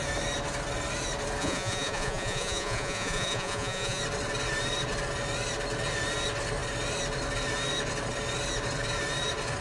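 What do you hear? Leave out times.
Pioneer P3-AT mobile robot powered on.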